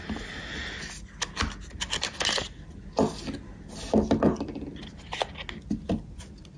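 Cardboard and paper packaging of an AirPods Pro box being handled: a soft rustle, then a series of light knocks and clicks as the cardboard pieces are lifted and set down, the loudest about halfway through.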